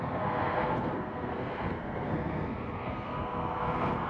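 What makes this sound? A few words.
aircraft engine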